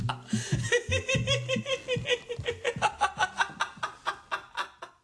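A man laughing hard: a long run of rapid, even 'ha' pulses that grows fainter and dies away just before the end.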